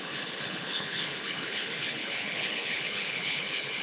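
Giesen W1 coffee roaster running with a batch roasting: a steady, even rushing hiss.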